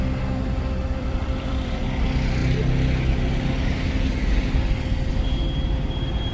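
Road traffic passing on a busy highway: cars, autorickshaws and scooters running by in a steady low rumble, with one engine's hum swelling briefly about two and a half seconds in. Near the end a high-pitched beeping starts, repeating in short pulses.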